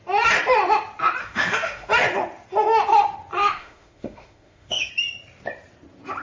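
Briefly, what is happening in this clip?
Baby belly-laughing in repeated bursts of high-pitched laughter.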